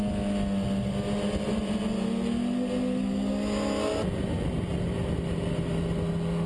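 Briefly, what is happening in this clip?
Sport motorcycle engine at track speed, heard from onboard under heavy wind rush: the revs climb.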